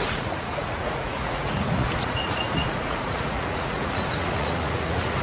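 Steady outdoor hiss of open natural ambience, with a quick run of short, high bird chirps between about a half and two and a half seconds in.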